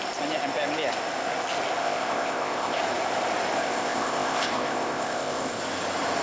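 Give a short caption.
Diesel engine of a Mercedes-Benz OH 1526 NG coach labouring uphill on a steep grade.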